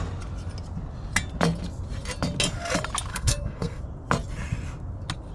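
A string of light metallic clinks and knocks as factory speaker brackets and aftermarket 6x9 car speakers are handled and set against each other, some of the knocks briefly ringing.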